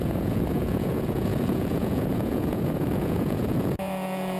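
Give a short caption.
Onboard sound of a Honda sportbike's inline-four engine at speed on a race track, over heavy wind rush.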